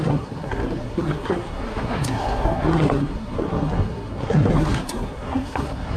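Wind buffeting the microphone over choppy water lapping against a small boat's hull, with a few light clicks.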